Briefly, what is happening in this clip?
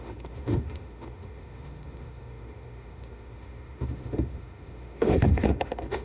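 A cardboard shipping box being opened by hand: packing tape slit and the flaps pulled and scraped, with scattered short clicks and rustles.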